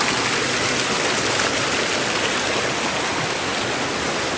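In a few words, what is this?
stream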